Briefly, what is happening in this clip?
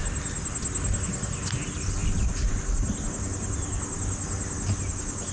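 Insects chirring in a steady, high, finely pulsing drone, over a low uneven rumble on the microphone.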